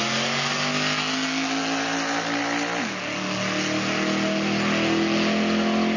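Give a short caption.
Drag-racing cars accelerating hard down a quarter-mile strip. The engines rev with a climbing pitch that drops back at each gear shift, several times over.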